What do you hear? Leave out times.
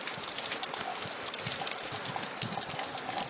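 Heavy rain pouring down: a steady hiss of falling water with a dense patter of drops.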